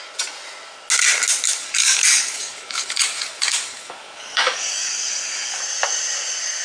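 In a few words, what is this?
frying pan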